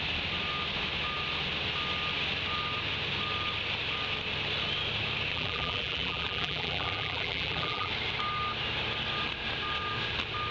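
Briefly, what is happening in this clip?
Steady rain hiss on the nest and surrounding leaves.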